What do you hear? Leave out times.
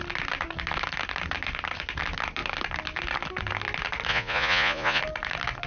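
Continuous fast typing on a NuPhy Gem80 mechanical keyboard fitted with an FR4 plate and silicone socket mount: a steady, dense stream of keystroke clacks without a break.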